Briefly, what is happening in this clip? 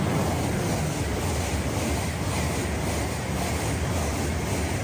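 A train running past on the line.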